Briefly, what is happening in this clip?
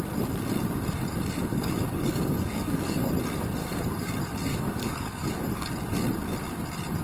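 Low, steady rumble of wind buffeting and road vibration picked up by a handlebar-mounted GoPro Hero 2 on a moving bicycle.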